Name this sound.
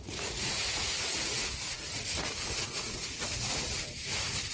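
plastic sheet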